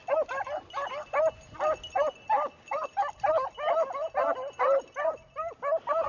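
A pack of beagles baying together in full cry, a quick run of short overlapping calls, several a second, from more than one voice: the sound of hounds running a rabbit's track.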